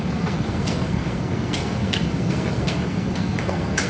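Scattered faint clicks from the congregation as the communion cups are passed, irregular and about two a second, over a steady low room hum.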